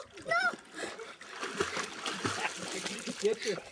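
A swimmer splashing in lake water, arms paddling at the surface as he swims up to a rocky edge. A child's high shout opens it.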